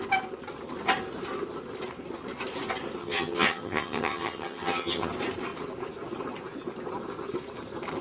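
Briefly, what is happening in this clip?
Irregular metal clanks and chain rattles as a heated steel boiler firebox section hangs from a chain hoist and is set down onto a steel stand, over a steady low hum.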